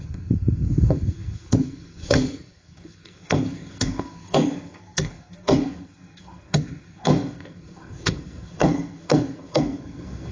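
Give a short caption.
Large restored hunting knife chopping into wood.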